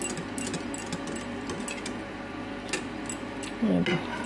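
Wire whisk beating cream in a ceramic bowl: quick light clicks of the wires against the bowl, about five a second, easing off in the middle and stopping near the end.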